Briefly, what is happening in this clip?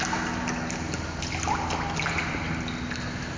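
Abu Hi-Lo jointed plug with its diving vane set back as a surface popper, pulled across the water surface and making small irregular popping, gurgling splashes. A steady low hum runs underneath.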